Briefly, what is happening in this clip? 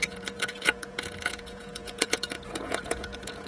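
Large circuit-board mounting screws being turned out by hand, with many small, irregular metallic clicks, taps and scrapes. A faint steady hum runs underneath.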